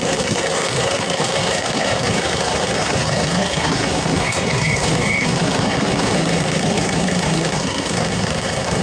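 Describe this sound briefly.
Diesel engine of a Toyota 8FDJF35 3.5-tonne forklift idling steadily.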